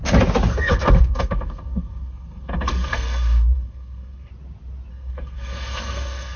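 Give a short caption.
Motorhome doors and fittings being closed up: a clatter ending in a sharp knock.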